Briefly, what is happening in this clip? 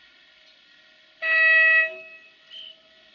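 Electric locomotive horn.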